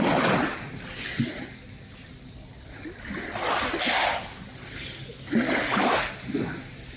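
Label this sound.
sea waves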